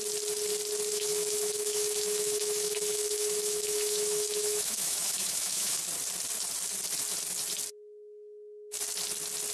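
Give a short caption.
A steady mid-pitched pure tone held on one note over an even, crackly hiss like rain or sizzling.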